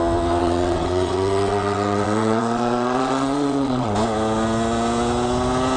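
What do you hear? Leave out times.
Motorcycle engine heard from the rider's seat while riding.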